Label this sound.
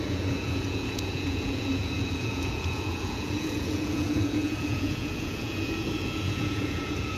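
train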